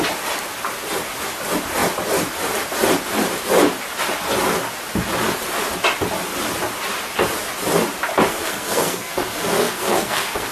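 Small paint roller worked back and forth over a cardboard furniture panel, making a faint rubbing sound in short, irregular strokes.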